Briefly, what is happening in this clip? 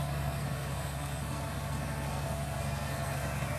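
Fendt 1050 Vario tractor's diesel engine running steadily under load, pulling a Massey Ferguson Momentum planter at work, with a steady low hum and an even mechanical noise above it.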